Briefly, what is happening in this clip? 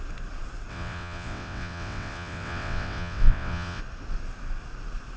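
Steady rush of wind and water spray while a wakeboarder is towed behind a jet ski.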